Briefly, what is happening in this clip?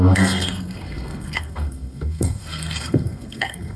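A metal spoon scooping thick, wet baba ganoush out of a ceramic bowl onto a ceramic platter.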